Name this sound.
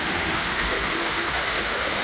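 fountain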